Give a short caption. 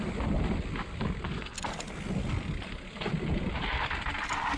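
Mountain bike rolling down a dirt and gravel trail: tyres crunching over the ground, with the bike rattling and sharp knocks over roots and stones.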